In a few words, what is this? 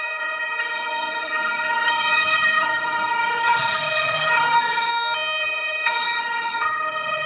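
siren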